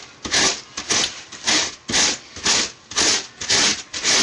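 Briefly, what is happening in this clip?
Hand rasp scraping Styrofoam in repeated back-and-forth strokes.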